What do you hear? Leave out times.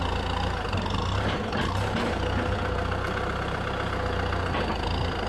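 Kubota M6040SU tractor's diesel engine running steadily as its front blade pushes a heavy tree stump, with a few sharp knocks scattered through it.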